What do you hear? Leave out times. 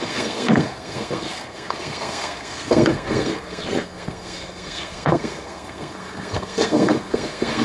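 Metal fluted pastry wheel cutting dough on a wooden board: a dozen or so sharp clicks and knocks at uneven intervals as the wheel rolls and is set against the board.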